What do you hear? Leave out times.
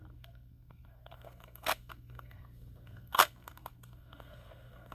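A plastic 3x3 Rubik's Cube being turned by hand: irregular clicks and clacks as the layers are twisted, a few louder than the rest.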